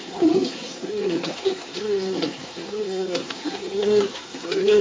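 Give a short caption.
Pigeons cooing: an unbroken run of low, rolling coos with short breaks between phrases.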